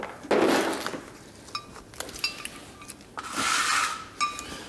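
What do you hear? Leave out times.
Irregular clinks, knocks and rubbing of a brake rotor and hand tools being handled: the rotor is set down on the floor and later lifted and slid onto the front wheel spindle.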